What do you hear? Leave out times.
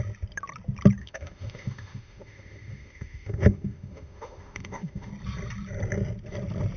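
Scuba diver breathing out through a regulator underwater.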